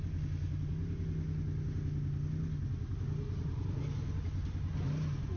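Polaris RZR side-by-side's engine running: a steady low pulsing exhaust with a humming note that wavers a little in pitch.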